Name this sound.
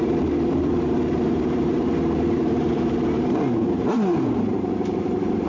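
motorcycle engine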